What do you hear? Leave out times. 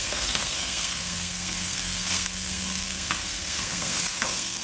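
Shredded cabbage sizzling in a hot aluminium pot as a wooden spoon stirs and scrapes through it.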